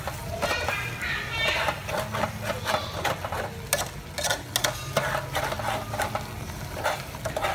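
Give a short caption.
Metal spoon stirring mushrooms and herbs in a metal pot, with a quick, irregular run of clinks and scrapes against the pot, over a low sizzle of the food cooking.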